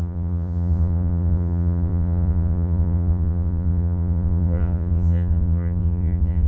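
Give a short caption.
Dodge Charger Scat Pack's 392 Hemi V8 and road noise droning steadily inside the cabin as the car cruises along.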